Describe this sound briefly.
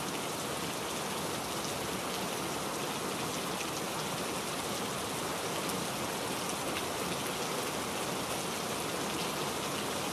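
Steady heavy rain falling on broad-leaved forest foliage: a dense, even hiss with scattered sharper drop ticks.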